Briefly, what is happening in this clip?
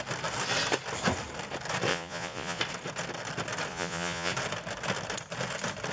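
Small stamped metal parts clattering against one another and the steel hopper as an inclined belt elevator feeder slowly lifts them out, a steady dense metallic rattle of many irregular clicks over a low machine hum.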